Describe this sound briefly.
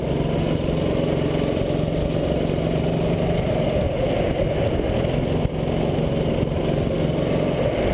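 Go-kart engine running hard, heard from on board the kart, its note rising and falling as the throttle is worked through the corners.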